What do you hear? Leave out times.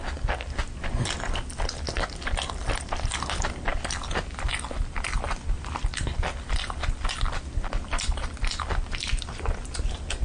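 Close-miked chewing of mouthfuls of chicken and biryani rice, with a dense, continuous run of wet smacking clicks from the mouth.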